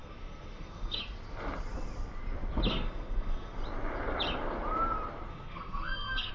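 Wild birds calling: short high chirps about once a second, then a quick run of looping whistled calls near the end, over a steady low background rumble and a brief rush of noise in the middle.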